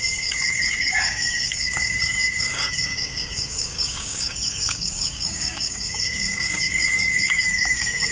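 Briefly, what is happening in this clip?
Night insects calling, with crickets making a continuous, rapidly pulsing high trill.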